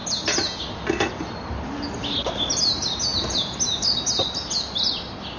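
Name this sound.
bird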